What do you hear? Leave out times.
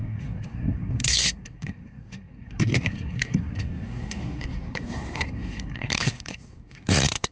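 Scattered clicks, rubs and bumps of a hand-held camera being handled, over low road-traffic noise.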